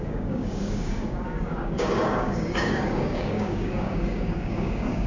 Sound Walk Malvern Shopping Area.
A short sound walk through a busy shopping area with road works into a coffe shop.
MixPre 6 II with 2 Sennheiser MKH 8020s.